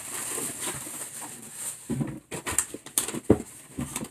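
Packing paper and a cardboard shipping box rustling as hands dig through it, then a few sharp knocks and thumps in the second half.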